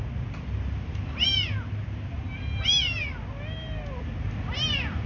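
Kittens meowing: three short, high-pitched meows spaced about a second and a half apart, with a fainter, lower meow between the last two, over a steady low rumble.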